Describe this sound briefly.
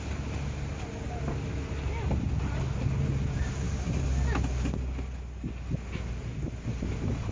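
Open-sided safari ride truck driving along a forest road.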